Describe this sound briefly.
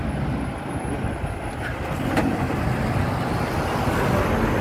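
Articulated truck driving past close by.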